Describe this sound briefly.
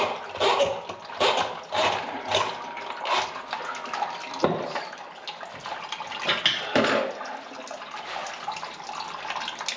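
Greasy drain water splashing and dripping into a bucket under a kitchen sink drain as a drain auger cable is worked out of the pipe.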